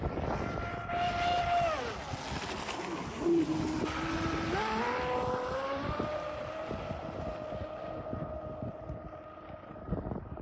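Pro Boat Zelos 48 RC catamaran's brushless motors on 8S whining at speed. The pitch falls about one and a half seconds in, stays low for a moment, then climbs again about four and a half seconds in and holds as the boat runs off, fading near the end, over a hiss of spray and wind gusts on the microphone.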